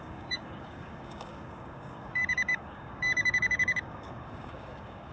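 Metal-detecting pinpointer (Nokta AccuPoint) beeping on a coin in a freshly dug plug: one short beep, then two quick runs of rapid beeps at one high pitch, the second run longer at about a dozen beeps a second.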